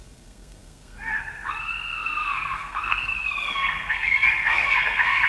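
Many overlapping shrill, wavering cries, like a flock of geese honking, start about half a second in and build steadily louder.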